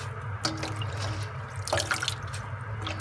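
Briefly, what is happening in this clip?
Sliced bok choy being swished by hand in a bowl of water.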